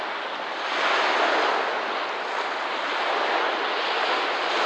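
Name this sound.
lake waves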